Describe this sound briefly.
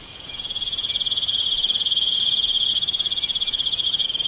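A steady, high-pitched chirring insect chorus, like crickets, in several overlapping shrill tones that swell and fade in stretches.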